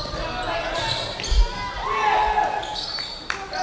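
Basketball being dribbled on a hardwood gym court, with scattered thuds and faint voices echoing in the large hall.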